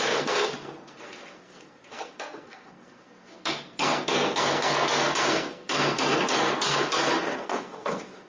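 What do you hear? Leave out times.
A hammer tapping a thin chisel to split apart the aluminium seat-box panels of a Land Rover Defender at their spot-welded seam.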